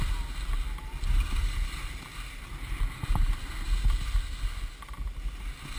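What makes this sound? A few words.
skiing wind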